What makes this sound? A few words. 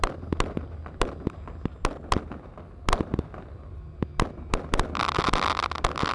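firecrackers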